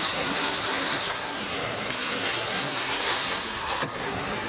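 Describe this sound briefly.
Ocean waves washing onto a sandy shore.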